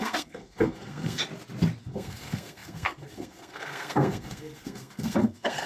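Irregular knocks and clatters of carpentry work on wooden cupboard parts, about one a second, the loudest a little before the end.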